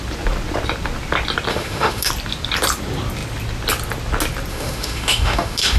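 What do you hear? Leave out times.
Close-miked eating of saucy tteokbokki with potato.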